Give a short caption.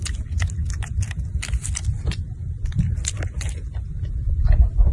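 A piglet chewing and smacking its mouth: a quick, irregular run of soft crunching clicks over a faint low rumble.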